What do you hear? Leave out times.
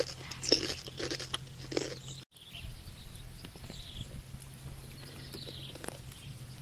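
A boy chewing food with his mouth open.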